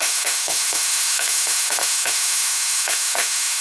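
Garlic, onion and tomato sizzling in hot oil in a wok, with a steady hiss. A metal spatula stirs them, making about a dozen quick taps and scrapes against the pan, with a short pause a little after the middle.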